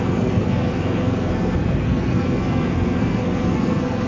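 Golf cart driving along at speed: a steady rumble of motor, tyres and wind.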